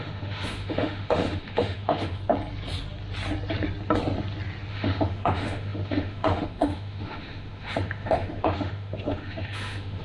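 Wooden spatula stirring and scraping chicken in an aluminium pan, with irregular knocks and scrapes against the pan over a light sizzle. The chicken is frying in its own released oil now that the cooking water has boiled away.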